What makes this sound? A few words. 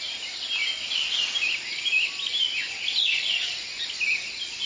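animal chorus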